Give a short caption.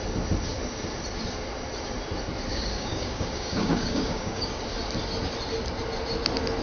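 Running noise heard inside an E231-series commuter train's cab car (KuHa E231-8030): a steady rumble of wheels on rail.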